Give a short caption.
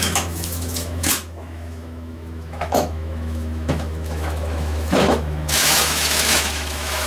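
Books and papers being handled: scattered clicks and knocks as books are moved about.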